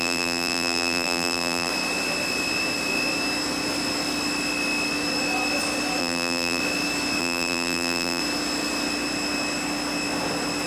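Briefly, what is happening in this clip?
Steady running noise of a Rüsch RDU302-600 automatic beam drilling and sawing line, with a constant hum and several steady high whining tones.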